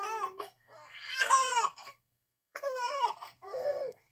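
High-pitched laughter and giggling squeals in about five short bursts, a baby laughing along with another person.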